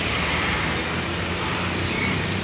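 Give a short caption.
Hyundai Trajet's 2.0-litre DOHC four-cylinder engine pulling under load with its automatic gearbox while climbing a mountain road, heard inside the cabin with road noise.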